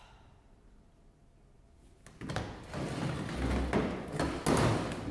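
Metal-legged plastic stacking chairs being moved and set down on a wooden stage floor, with footsteps. A run of scuffs and thumps starts about two seconds in, with three sharp knocks in the second half.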